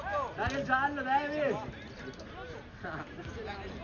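Men's voices calling out for about the first two seconds, then quieter, with faint scattered voices in the background.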